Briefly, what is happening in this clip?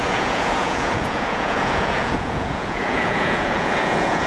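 Boeing 787-9 jet engines on a landing, a steady roar with a thin high whine.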